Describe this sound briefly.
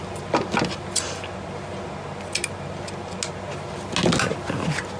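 Scattered light clicks and short rustles of lace and craft materials being handled at a desk.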